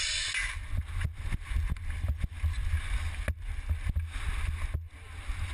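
Wind buffeting a helmet-mounted GoPro's microphone as a mountain bike races down a dirt 4X course, with a brief hiss about half a second in and repeated knocks from the bike and trail.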